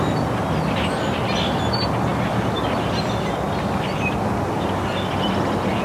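Scattered short bird chirps over a faint, steady low drone from the distant approaching diesel locomotive.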